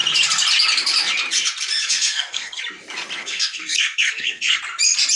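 Budgerigar nestlings calling in a rapid, continuous stream of high, raspy chirps and squawks, easing briefly about halfway through.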